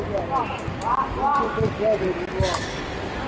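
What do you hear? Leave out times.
Footballers' shouts carrying across the pitch during play.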